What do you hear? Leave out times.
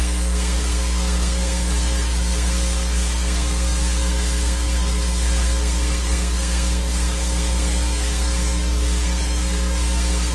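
Steady electrical mains hum with a faint hiss, unchanging throughout.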